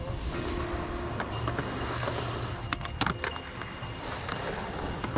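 Skateboard wheels rolling on smooth concrete, a steady rumble, with a few sharp clacks of the board popping and landing, clustered about three seconds in and again near the end.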